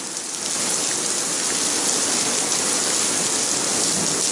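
Heavy rain pouring down onto a flooded street and standing water, a steady loud hiss.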